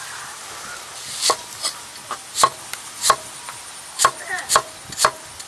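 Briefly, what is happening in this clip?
Cleaver chopping on a wooden cutting board, each stroke a sharp knock of the blade on the board.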